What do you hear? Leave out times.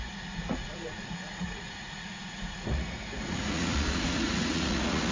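LMS Black 5 steam locomotive standing with a steady low hum and a couple of light knocks.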